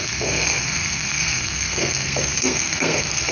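Dried prawns sizzling in hot coconut oil in a pan while being stirred with a spatula, with a steady frying hiss and a few sharp scrapes and taps of the spatula on the pan, the loudest about two and a half seconds in. The prawns are fried through, the stage where the sound of stirring them changes.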